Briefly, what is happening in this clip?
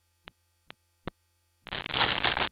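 Shrink-wrap on a hockey card box being handled: scattered light clicks.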